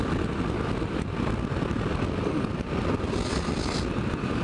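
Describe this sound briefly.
Motorcycle riding at a steady road speed: wind rushing over the camera microphone over the engine and road noise, a dense low rumble.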